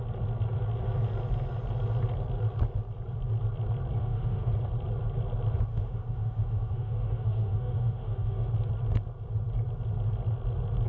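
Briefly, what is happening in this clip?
Steady low rumble of a vehicle in motion, with a few faint ticks scattered through it.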